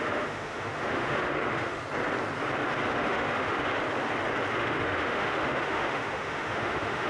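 Wind rustling through tree foliage in gusts, rising and easing every second or two.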